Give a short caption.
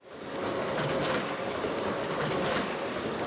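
Heidelberg Original cylinder die-cutting press running: a continuous mechanical clatter with a sharp clack that repeats at a regular rhythm with each machine cycle.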